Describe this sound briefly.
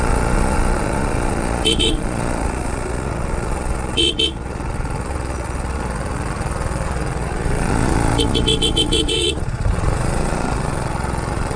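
A motorcycle engine runs steadily amid traffic while vehicle horns honk.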